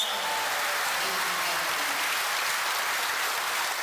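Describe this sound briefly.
Audience applauding steadily.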